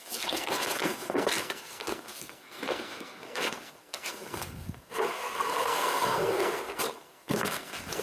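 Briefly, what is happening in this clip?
Paper rustling and crinkling in irregular bursts as a printed quick install card and a folded installation leaflet are handled, leafed through and unfolded.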